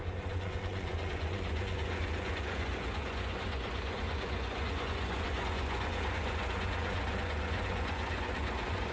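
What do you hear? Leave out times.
Mercedes-Benz 2628 K 6x6 tipper's V8 diesel engine idling steadily.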